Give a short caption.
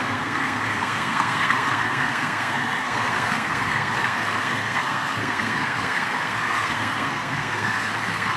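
Carrera electric slot cars running laps on the plastic track, a steady whir of small motors and wheels that keeps up without a break.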